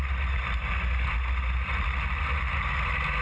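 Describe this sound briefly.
Motorcycle engine running steadily at road speed, heard from the riding bike, under a steady rush of wind and road noise.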